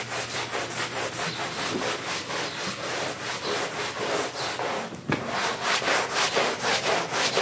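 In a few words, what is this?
scrub brush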